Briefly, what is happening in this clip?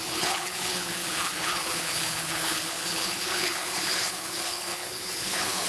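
Electric motors and propellers of a Xugong 10 FPV multirotor in flight: a steady whirring buzz whose pitch wavers up and down as the motors speed up and slow down.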